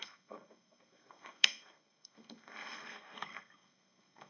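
Alligator-clip test leads and wires handled on a wooden workbench: a few light clicks, one sharp click about one and a half seconds in, then about a second of rubbing.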